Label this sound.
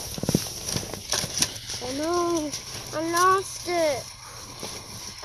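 child voice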